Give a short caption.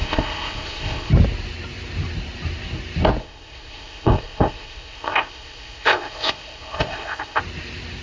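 Irregular metal knocks and clicks of an old electric motor's housing parts.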